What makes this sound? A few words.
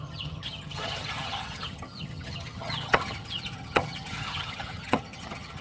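cleaver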